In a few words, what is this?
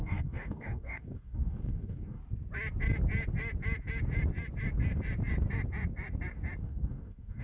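duck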